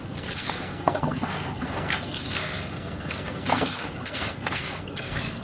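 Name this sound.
gravel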